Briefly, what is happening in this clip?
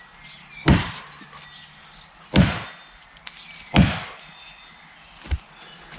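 Axe chopping into the trunk of a standing birch tree.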